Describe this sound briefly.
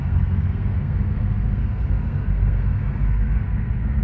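Loaded coal train's hopper cars rolling steadily past, a continuous low rumble of steel wheels on rail.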